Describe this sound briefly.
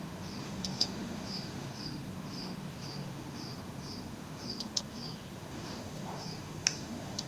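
A small bird chirping.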